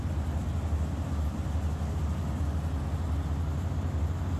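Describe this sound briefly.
Small oil rig's engine running steadily, a deep continuous drone.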